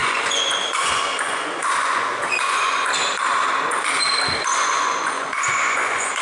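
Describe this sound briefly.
A table tennis ball in a long rally, clicking off the table and off sandpaper-faced hardbat paddles. After a brief lull the hits come quickly and steadily, each with a short high ring.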